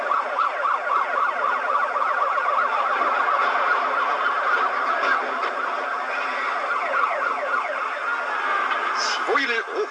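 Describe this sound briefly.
A siren sounding continuously, its pitch sweeping up and down in quick repeated cycles.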